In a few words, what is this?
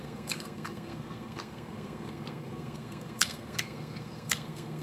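eating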